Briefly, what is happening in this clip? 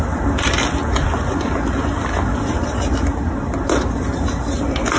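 Hands squeezing and crumbling a soft powdery block in a tray of loose powder, a soft crunching.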